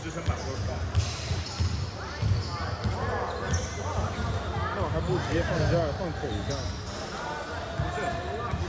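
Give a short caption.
Basketball bouncing on a hardwood gym floor during live play, repeated dribbles echoing in a large hall, with players calling out to one another.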